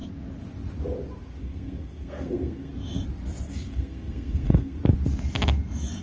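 A dozing beagle breathing softly through its nose, with a faint high whistle about every three seconds. Rustling and a few knocks from handling near the end.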